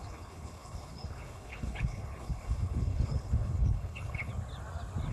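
Birds chirping in short, scattered calls, a few at a time, over a low uneven rumble that grows stronger from about one and a half seconds in.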